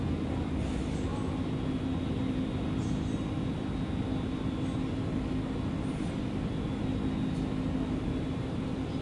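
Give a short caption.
Steady machine hum with several held tones, unchanging throughout. Faint, irregular light ticks are scattered over it, fitting pigeons pecking seed off concrete.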